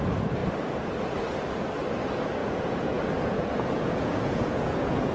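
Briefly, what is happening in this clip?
Ocean surf: waves breaking in a steady, unbroken wash of noise.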